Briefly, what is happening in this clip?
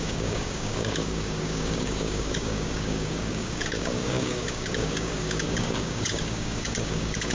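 Ruby-throated hummingbirds: a steady low hum of wingbeats.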